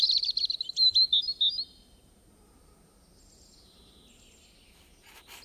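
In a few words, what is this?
birds and bell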